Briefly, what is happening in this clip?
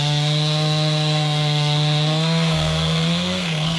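Two-stroke gas chainsaw bucking an old cherry log. The engine revs up and down over and over.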